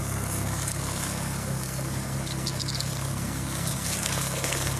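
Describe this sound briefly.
Boat engine running steadily at low speed, with water splashing as a hooked salmon thrashes at the surface beside the boat.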